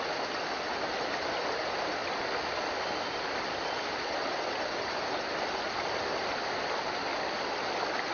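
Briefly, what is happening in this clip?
Steady rush of flowing stream water with a continuous high insect trill over it, in an unbroken nature-sound loop.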